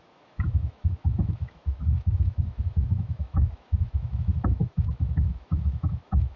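Computer keyboard typing: a quick, irregular run of keystrokes heard as dull thuds, stopping shortly before the end.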